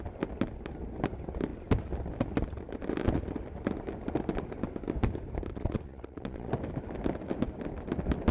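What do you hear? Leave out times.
Fireworks display.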